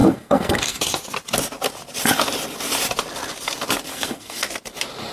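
A strip of gummed paper tape being handled and laid against a cardboard box flap: light, irregular rustles, scrapes and small taps of paper on cardboard.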